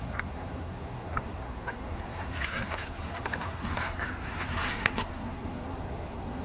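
A tabby cat sniffing and brushing against a camera at ground level: faint scratchy rustles and small clicks close to the microphone, thickest in the middle, over a faint steady hum.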